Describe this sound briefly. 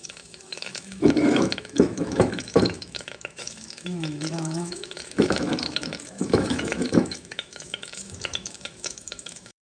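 Minced garlic frying in oil in an aluminium pot.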